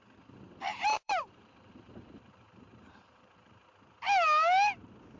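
Sheep bleating in a grazing flock: three separate bleats, one right at the start, one about a second in, and one near the end, with low open-field background between them.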